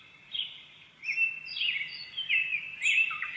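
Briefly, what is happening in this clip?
Small songbirds singing in quick, high chirps and trills, one phrase after another with short pauses between.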